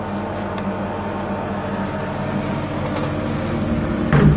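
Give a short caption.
Tiled, aluminium-framed plumbing access hatch being opened.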